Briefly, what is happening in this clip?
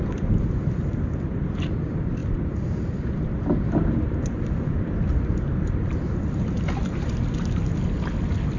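Steady low rumbling noise of wind buffeting the microphone over rushing water, with a few short ticks scattered through it.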